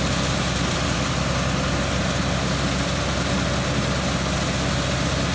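New Holland 355 grinder-mixer running off a tractor's PTO while grinding feed: a steady, even machine drone with a dense hiss over it.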